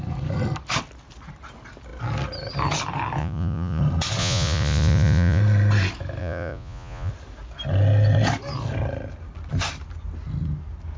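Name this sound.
dog and wolf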